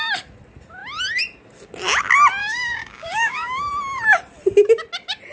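Green parakeet squawking: a short rising squeal, then a long wavering harsh call, a few sharp clicks and a short falling call near the end. The owner takes these calls for the bird being angry.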